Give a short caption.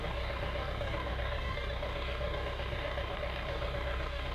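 All-terrain vehicle's engine idling steadily.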